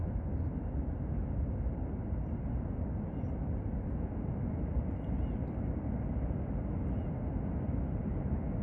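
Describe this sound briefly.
Steady low rumble of open-air riverside ambience, distant city traffic and wind on the microphone blended together.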